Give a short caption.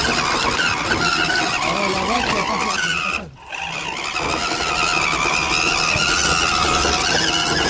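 Whine of a Tamiya CC02 radio-controlled crawler's electric motor and low-gear transmission, rising and falling in pitch as the throttle changes.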